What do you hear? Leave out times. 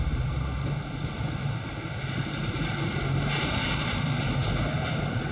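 Workshop machinery running with a steady drone, most likely the CNC router and its dust extraction.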